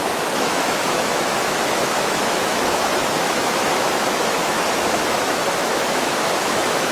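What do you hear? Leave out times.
Mountain creek rushing over boulders in shallow rapids: a steady, even rush of water.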